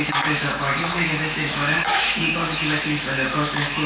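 Metal cutlery clinking against a bowl, two sharp clicks about a quarter second in and about two seconds in, over faint room noise.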